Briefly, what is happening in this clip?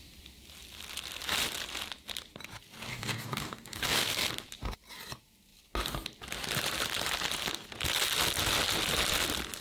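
Plastic bag crinkling and rustling as cookies are crushed into crumbs inside it, a dense crackling with sharp crunchy clicks.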